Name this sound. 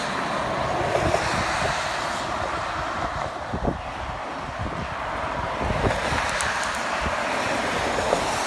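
diesel locomotive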